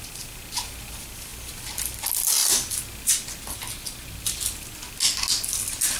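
Hook-and-loop straps on a hand splint being fastened around the forearm and wrist: one loud rip about two seconds in, then a few short rasps and clicks as the straps are pressed down and adjusted.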